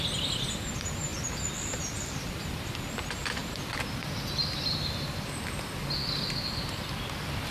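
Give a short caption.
Woodland ambience with small birds singing and chirping on and off over a steady low background noise.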